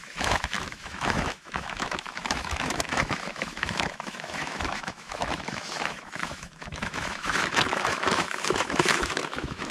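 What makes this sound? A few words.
crunching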